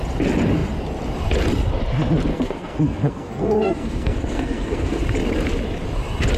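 Indistinct voices calling out now and then over a steady low rumble like wind on the microphone.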